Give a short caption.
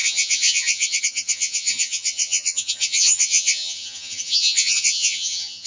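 Caged lovebirds chattering.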